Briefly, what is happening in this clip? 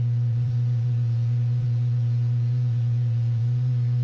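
A steady low hum: one unchanging pitched tone with fainter overtones above it, and no mechanical clicks from the linkage work.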